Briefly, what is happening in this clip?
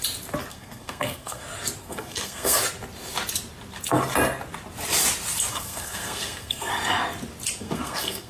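Close-up eating sounds: chewing and mouthing of braised fish, with chopsticks and a metal spoon clicking irregularly against a metal bowl.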